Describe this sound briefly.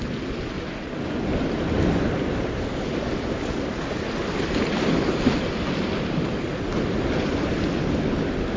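Ocean surf washing and breaking, with wind buffeting the microphone.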